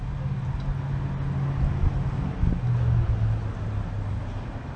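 Low, steady hum of a motor vehicle's engine that drops in pitch about two and a half seconds in, then fades, over outdoor background noise.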